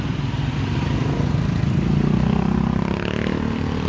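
Motorcycle engine of a sidecar tricycle passing close by, growing louder to a peak about two seconds in, then easing off as it goes past.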